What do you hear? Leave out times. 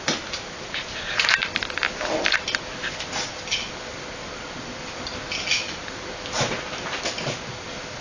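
Bichon Frisé puppies playing with toys on a towel over a wooden floor.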